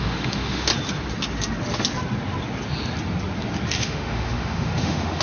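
Light scattered clicks and rustles of a small plastic scoop shaking worm castings onto potting soil, over steady low background noise.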